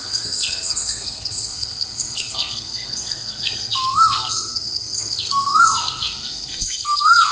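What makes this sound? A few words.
bird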